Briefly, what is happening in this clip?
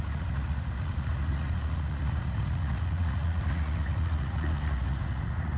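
Ford 4110 tractor's three-cylinder engine running steadily under load as it pulls a mower-conditioner through standing hay, a constant low drone.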